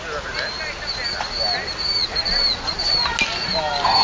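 Baseball game ambience of spectators' chatter with a steady string of high chirps, broken about three and a half seconds in by a single sharp crack of the pitched ball at home plate.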